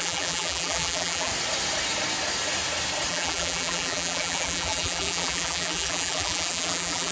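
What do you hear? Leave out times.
Sawmill band saw running, a steady hissing mechanical noise that does not change.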